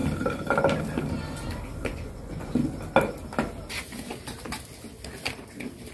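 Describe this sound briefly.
Scattered clinks and knocks of metal pots and steel bowls being handled.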